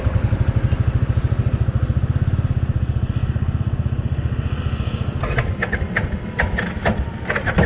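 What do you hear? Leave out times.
Motorcycle riding past close by on a highway.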